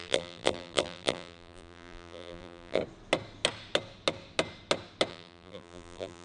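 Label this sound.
hammer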